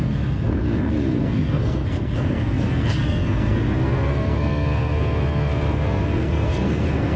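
Motocross bike engine revving in quick up-and-down surges, then climbing about three seconds in to a high, steady pitch held on the throttle.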